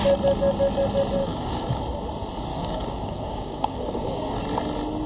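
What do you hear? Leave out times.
African elephant giving a low rumble.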